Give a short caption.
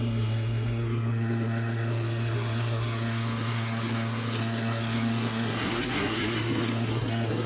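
Case Puma tractor engine running steadily under load, pulling a power harrow and seed drill combination through dry soil.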